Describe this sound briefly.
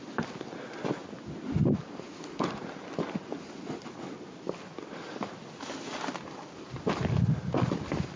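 Footsteps of a person hiking over sandstone, sand and gravel in a dry wash, with scattered crunches and brushing of scrub branches. A few louder knocks stand out.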